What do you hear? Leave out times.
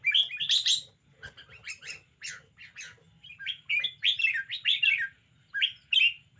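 Caged red-whiskered bulbul calling in short runs of quick chattering notes, phrase after phrase with brief gaps between them.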